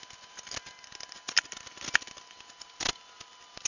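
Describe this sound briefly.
Plastic spreader scraping and squeaking through polyester body filler, mixing it on a board and spreading it over a steel motorcycle fuel tank. The strokes come in short bursts.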